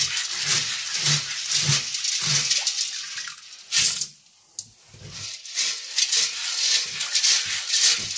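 Soybeans being sifted through water in a stainless steel bowl with a mesh rice-sifting scoop: rhythmic swishing of water and beans, about two strokes a second. A sharp clatter about three and a half seconds in, a moment's hush, then the swishing resumes.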